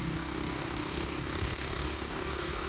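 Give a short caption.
Honda Dream underbone motorcycle's small single-cylinder four-stroke engine running while riding, its note shifting up and down several times as the throttle changes.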